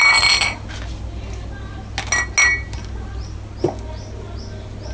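Washed plates and bowls clinking as they are put away on a shelf. A loud clatter with ringing comes near the start, then two sharp clinks a little past two seconds and a lighter knock near four seconds.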